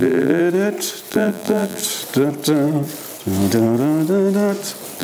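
A man humming a waltz tune in three-quarter time without words: long held notes alternate with short groups of quick repeated notes.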